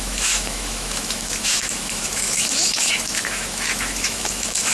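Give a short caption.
Cat biting and chewing kernels off an ear of corn on the cob, a run of irregular small crunches and wet clicks.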